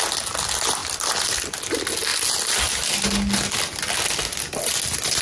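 Packaging crinkling and rustling in irregular bursts as a rolled diamond-painting canvas is handled and pulled out of its wrapping.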